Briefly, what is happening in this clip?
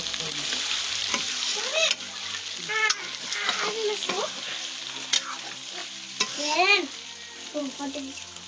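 Mutton pieces sizzling as they fry in a steel kadai, with a steel ladle scraping and clicking against the pan as it stirs them.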